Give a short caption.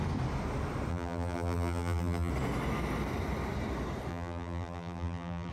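Road traffic on a city street: several vehicles pass one after another, each swelling and fading with tyre noise.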